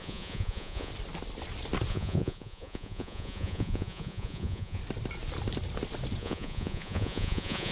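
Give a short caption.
Bicycle riding over a rough, overgrown dirt trail: wind rushing on the microphone, with steady rattling and knocking of the bike and its loaded bags over bumps. Tall grass brushes against the handlebars.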